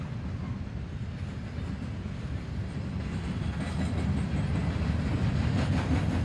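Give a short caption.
Norfolk Southern freight train's cars rolling past, their wheels clicking steadily over the rail joints over a continuous rumble.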